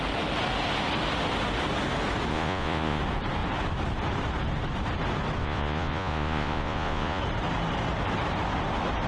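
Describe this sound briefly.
Steady seaside ambience: a continuous rushing noise with a deep rumble underneath, unchanging throughout.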